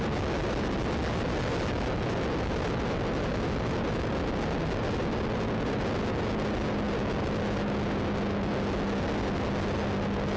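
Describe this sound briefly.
Motorcycle engine running at road speed under heavy wind rush on the microphone, very loud. The engine note steps up and down a few times as the throttle changes.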